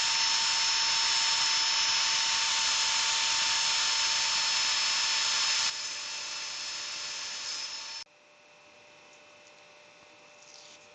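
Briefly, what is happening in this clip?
Cordless drill with a sanding disc running at a steady whine in two spells, power-sanding a turned wooden lid on the lathe.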